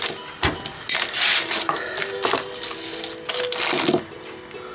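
Plastic pearl beads clicking and clattering against each other as they are handled, in a dozen or so short, sharp rattles that bunch together and stop near the end.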